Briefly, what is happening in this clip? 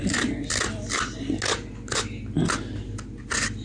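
Small knife scraping the skin off a tinda (apple gourd) by hand.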